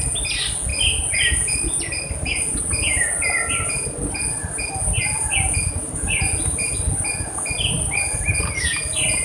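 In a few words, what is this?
birds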